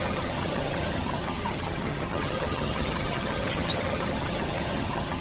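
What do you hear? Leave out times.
Heavy diesel engine running steadily at a constant speed.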